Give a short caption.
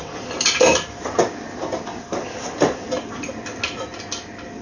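Metal bolts and washers clinking and tapping against a milling machine's metal motor mounting plate as the motor is bolted on.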